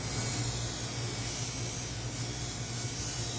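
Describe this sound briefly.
Continental bench grinder running with a steady motor hum, its wheel working the edges of an aluminium dashboard panel.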